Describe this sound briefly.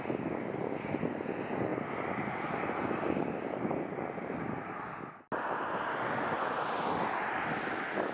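Jet airliner engines running as an aircraft passes, a steady rushing noise.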